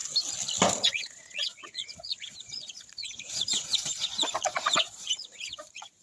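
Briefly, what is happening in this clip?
Backyard chickens clucking, with many high, short peeps from chicks and ducklings among the feeding flock, and stretches of rustling noise.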